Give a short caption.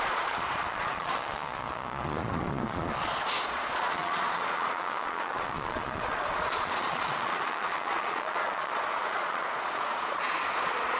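Ice hockey in play: skate blades scraping and carving the ice, with sharp clacks of sticks and puck.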